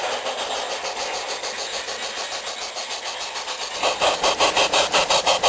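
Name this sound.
model train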